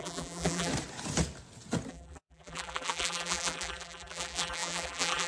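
Box cutter slitting the packing tape along a cardboard box, then, after a brief dropout about two and a half seconds in, crumpled brown kraft packing paper crinkling and rustling as hands rummage through it.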